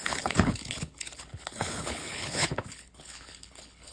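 Brown kraft-paper mailer envelope crinkling and rustling as it is handled and opened, with dense crackles and sharp clicks for about two and a half seconds before it goes quieter.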